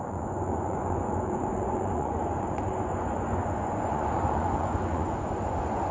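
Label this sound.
insects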